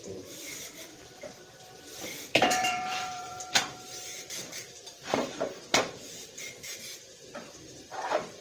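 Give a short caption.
Steel kitchen utensils clattering and clinking at a gas stove, a string of separate knocks and taps.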